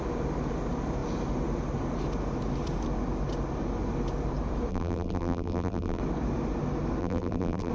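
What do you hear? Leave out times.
Steady cabin noise of an airliner in flight: a constant low rumble of engines and rushing air that does not change, with a faint even hum over it.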